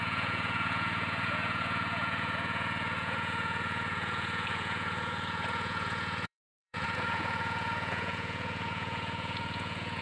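Engine of a walk-behind power tiller running steadily under load as it ploughs wet paddy mud. The sound cuts out to silence for a moment about six and a half seconds in.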